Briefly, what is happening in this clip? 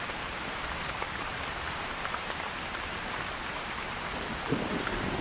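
Steady heavy rain with thunder rumbling several times.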